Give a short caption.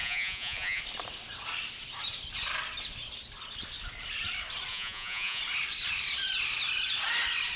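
Many caged parrots and small cage birds calling at once.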